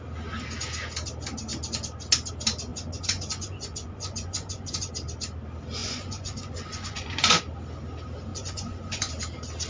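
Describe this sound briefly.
Grooming shears snipping through a long-haired cat's fur in long runs of rapid snips, with short pauses, over a steady low hum.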